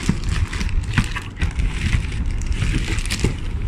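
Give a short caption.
A cardboard box and its packaging being opened and a plastic carrier lifted out.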